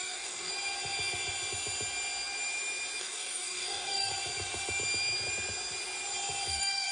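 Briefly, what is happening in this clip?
Drill spinning a paddle mixer through drywall mud in a bucket, with a steady motor whine.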